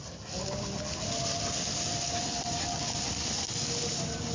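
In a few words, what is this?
grass rustling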